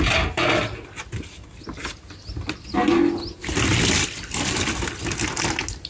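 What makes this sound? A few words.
poured water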